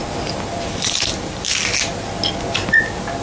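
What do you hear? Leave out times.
Handheld metal garlic press crushing peeled garlic cloves: a few short crunches and clicks, spread out with quiet between.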